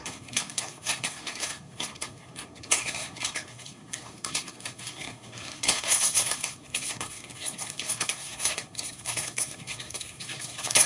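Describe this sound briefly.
Plastic claw hair clips being unclipped from their cardboard display card and handled: scattered light clicks, rattles and rustles.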